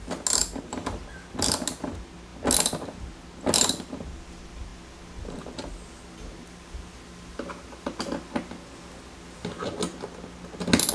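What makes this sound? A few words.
ratchet wrench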